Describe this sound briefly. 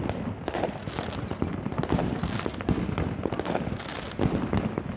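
Many fireworks and firecrackers going off at once, a dense, unbroken run of bangs and crackles.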